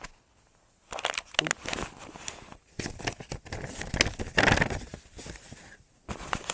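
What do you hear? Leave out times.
Packaging and contents being handled close to the microphone: rustling and crinkling with scattered clicks.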